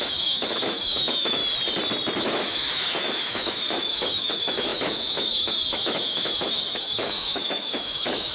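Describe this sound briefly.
Daytime fireworks: a dense barrage of rapid bangs and crackling.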